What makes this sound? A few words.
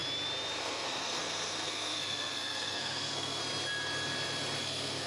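power tool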